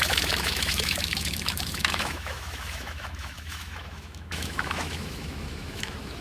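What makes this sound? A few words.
water splashing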